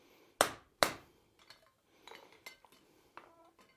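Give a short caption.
Hand forging hammer striking a red-hot steel bar on an anvil. A few scattered blows and lighter taps come first.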